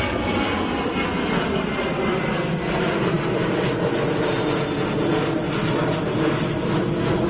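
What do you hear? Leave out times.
Boeing 737 jet airliner's twin turbofan engines at climb power, a loud steady roar as the jet passes overhead and moves away.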